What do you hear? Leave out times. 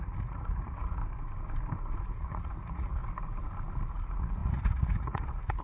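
Wind buffeting and low rumble on a bike-mounted action camera as a mountain bike rides a muddy dirt trail, with scattered clicks and rattles from the bike.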